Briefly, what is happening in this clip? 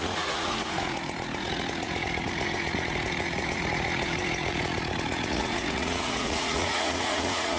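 Two-stroke chainsaw running at high revs, cutting into a felled spruce.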